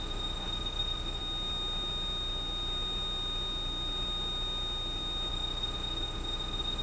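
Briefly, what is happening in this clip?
Extra 300L's six-cylinder Lycoming engine and propeller droning steadily at climb power, about 2500 rpm, heard inside the cockpit through the headset audio, with a constant high-pitched electrical whine over it.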